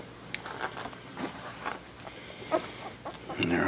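Two-week-old toy poodle puppies making a few short, faint squeaks, scattered through the moment, with a man starting to speak near the end.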